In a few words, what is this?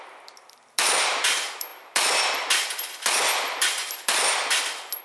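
pistol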